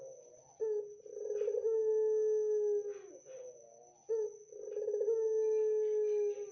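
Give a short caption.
Ringneck dove (puter) cooing loudly over and over: about eight long drawn-out coos, each ending in a falling note, with short pauses between them.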